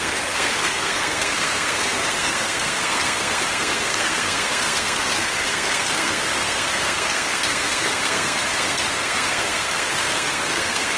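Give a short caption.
Steady heavy rain with rolling thunder.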